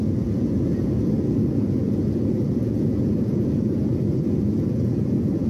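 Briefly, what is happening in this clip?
Boeing 737-800 on its landing rollout, heard in the cabin over the wing: a loud, steady, low roar from its CFM56 engines and the aircraft rolling.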